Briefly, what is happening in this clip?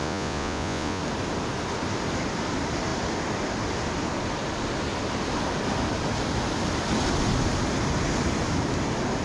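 Sea surf washing and breaking over a rocky shoreline in a continuous rush.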